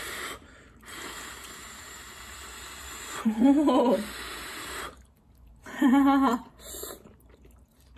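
A person eating spaghetti with chopsticks: slurping and chewing noises, with two short hummed vocal sounds about three and six seconds in.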